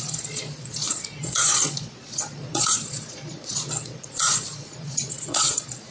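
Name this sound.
spoon and bowl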